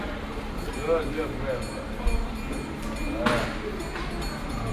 Löhrrondell, Children's day, Koblenz, Deutschland - Löhrrondell 10
Binaural recording of the square. Second day Tenth of several recordings to describe the square acoustically. You hear a sound installation on the floor and a 'Hau den Lukas'.
Koblenz, Germany, 20 May, 11:30